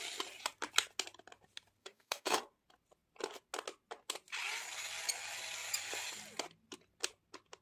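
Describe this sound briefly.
Plastic parts of a take-apart toy triceratops clicking and knocking as they are handled and fitted together.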